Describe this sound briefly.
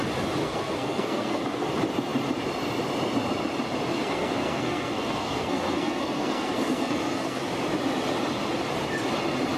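Container freight train wagons rolling past at speed.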